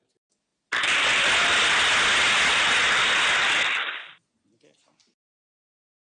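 A loud, steady burst of static-like hiss that starts abruptly about a second in, holds an even level for about three and a half seconds, then cuts off.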